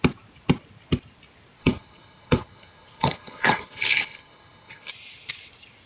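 A black StazOn ink pad tapped repeatedly against a clear rubber stamp on an acrylic block to re-ink it: seven light taps about twice a second. Then come two louder knocks and a short rustle of paper sliding across the work mat.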